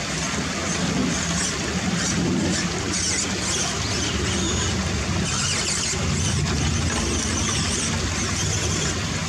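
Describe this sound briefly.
Electric motor (55T) and metal gears of a 1:18 scale RocHobby Unimog RC truck whining as it crawls through a shallow rocky stream, with running water around it. The high whine comes and goes.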